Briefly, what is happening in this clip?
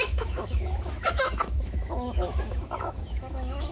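A flock of chickens clucking and calling as they feed, many short calls overlapping throughout.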